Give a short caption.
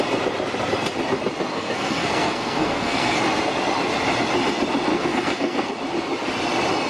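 Container freight train passing close by.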